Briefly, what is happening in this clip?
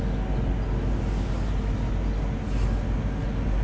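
Wire whisk beating a thick wheat-flour batter in a bowl, soft sloshing over a steady low hum.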